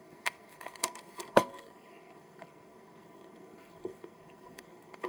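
A few scattered light clicks and knocks of toys being handled, a toy car being put down and another toy picked up, the loudest knock about one and a half seconds in, over quiet room tone.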